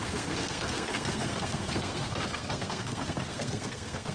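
A mass of live catfish thrashing in a rusted metal tank in reaction to salt poured over them: a dense, continuous patter of wet slaps as the fish writhe against each other and the tank sides.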